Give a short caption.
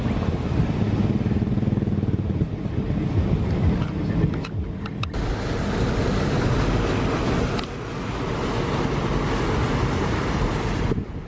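Car driving through deep floodwater, heard from inside the car: steady engine and road rumble with water rushing and splashing around the wheels.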